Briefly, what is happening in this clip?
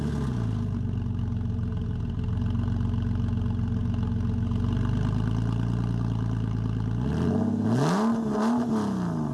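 1999 Porsche 911 Carrera (996) 3.4-litre flat-six running with its mufflers bypassed (straight-piped), very loud.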